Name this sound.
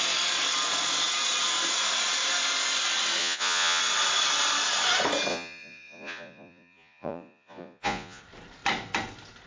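power saw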